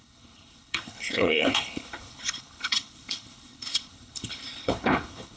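Vinyl-wrapped recurve bow limbs being handled and laid on a tabletop: scattered clicks and knocks, with a short scrape about one and a half seconds in and the loudest knock about five seconds in.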